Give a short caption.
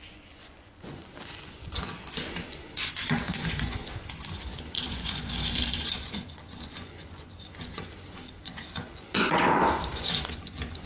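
Small metal engine parts clinking and a roller cam chain rattling as they are handled by hand, in a string of separate short clatters with quiet gaps.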